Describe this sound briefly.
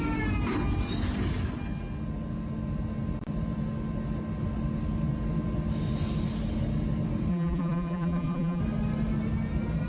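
Electric passenger train's traction motors whining, the pitch falling as it brakes to a halt.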